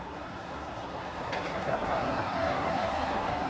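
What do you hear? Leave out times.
Road traffic on a wide city street.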